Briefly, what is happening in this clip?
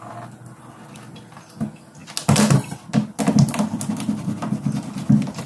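Handling at a stainless-steel kitchen sink: pickled bamboo shoots are worked out of a plastic bottle into a steel bowl, with several sharp knocks of the bottle and bowl against the metal.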